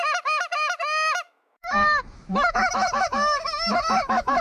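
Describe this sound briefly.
Hand-blown mallard duck calls.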